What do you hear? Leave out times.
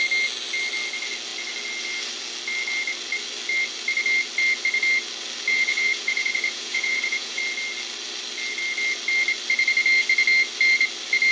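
Homebrew two-transistor ceramic-resonator regenerative receiver on the 40 m band playing through its speaker: static hiss with a few clicks.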